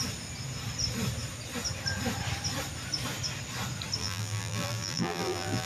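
High, thin chirping calls repeating fairly evenly about three times a second, over a low steady hum. A single dull knock about five seconds in.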